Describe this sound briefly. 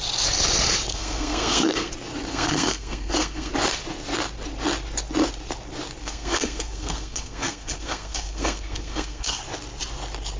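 Hard freezer ice coated in buckwheat powder being bitten and chewed close to the microphone: many small sharp crunches and crackles.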